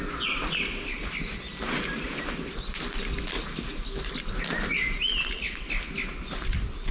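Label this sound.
bird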